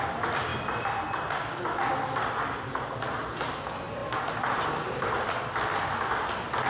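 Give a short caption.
Table tennis balls clicking off paddles and tables during rallies, a quick irregular run of sharp ticks with more distant knocks from a neighbouring table.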